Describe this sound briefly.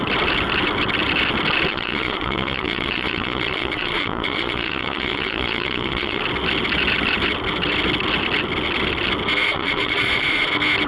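Steady riding noise of a bicycle rolling over a concrete path, picked up by an action camera mounted on the bike: tyre and wind noise, a dense even rush with no pauses.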